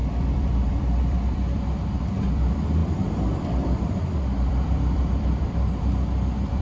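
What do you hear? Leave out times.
Inside a moving 2017 Gillig BRT 40 ft transit bus: steady engine and drivetrain rumble with road and tyre noise.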